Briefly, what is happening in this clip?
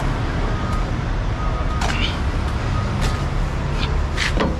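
Heavy diesel engine idling steadily, with scattered metallic knocks and clanks as someone climbs the steel steps and deck of an articulated dump truck and works the cab door.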